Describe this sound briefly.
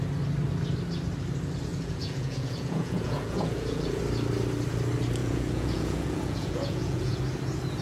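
A motor running steadily with a low, even hum, with faint short high ticks scattered over it.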